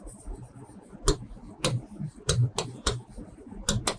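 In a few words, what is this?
stylus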